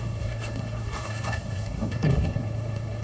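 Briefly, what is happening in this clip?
Boat outboard motor running loud.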